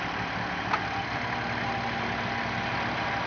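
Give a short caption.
Old mini excavator's diesel engine running steadily as it digs and moves soil, with a few sharp knocks.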